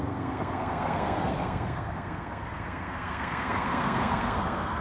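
Highway traffic: a steady rush of tyre and engine noise from passing cars, swelling about a second in and again around four seconds as vehicles go by.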